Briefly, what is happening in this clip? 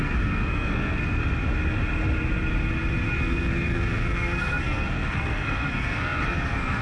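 1976 Suzuki GT185's two-stroke twin engine running under way.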